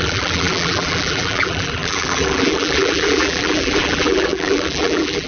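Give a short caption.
Hot brown sauce bubbling and sizzling in an aluminium pot as fish sauce is poured in and a wooden ladle stirs it.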